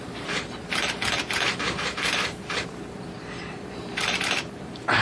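Camera shutters clicking in quick runs, with a louder short burst of noise near the end.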